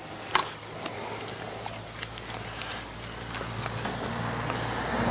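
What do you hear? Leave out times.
Gas grill sizzling softly.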